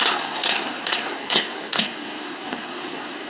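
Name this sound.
footsteps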